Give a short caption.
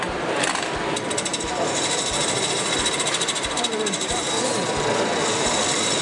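Wood lathe spinning a large wooden bowl blank while a gouge cuts its face.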